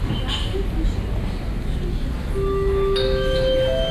short early morning walk along terminal D while waiting for departure
Berlin, Germany